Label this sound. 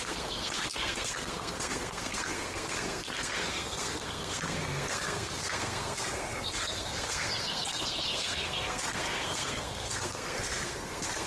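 footsteps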